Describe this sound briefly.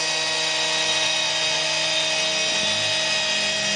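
CNC gantry milling machine's spindle running with an end mill cutting aluminium: a steady whine of several held tones, with other tones gliding up and down.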